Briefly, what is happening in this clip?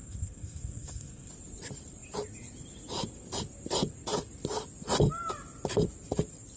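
Wooden spoon knocking and scraping against a clay bowl while flour and water are stirred into dough: a series of short clicks and knocks.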